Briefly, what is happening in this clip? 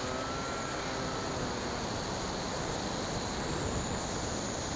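Onboard sound of a Bixler 2 foam RC plane in flight: its NTM 35-30A 1400kv brushless electric motor and 9x6 propeller whining steadily over a constant rush of air. The whine wavers and dips in pitch a few times.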